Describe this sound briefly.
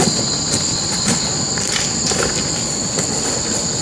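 A steady, high-pitched chorus of insects calling, with scattered light clicks and knocks from footsteps in the undergrowth.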